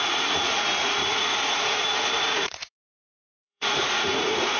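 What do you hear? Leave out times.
Handheld electric mixer running steadily, beating fritter batter in a plastic bowl, a motor whine with a slightly wavering pitch.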